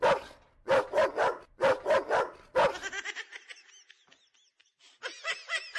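Fake dog barking for a prank: about eight loud, rapid barks, then fainter high, wavering calls near the end.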